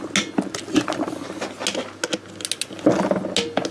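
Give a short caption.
Irregular clicks and light metallic clatter of hand tools and small engine parts being handled during reassembly of an AM6 moped engine, around the water pump housing.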